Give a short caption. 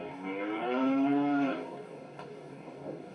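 A man's loud, drawn-out moan put on as a mock sex noise.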